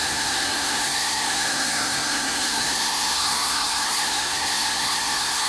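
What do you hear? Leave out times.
FPV drone's electric motors and propellers whining loudly as heard from its onboard camera, the pitch rising and falling repeatedly with the throttle.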